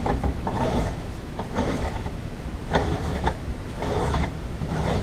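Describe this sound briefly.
Kitchen knife cutting raw top round steak into small pieces on a plastic cutting board.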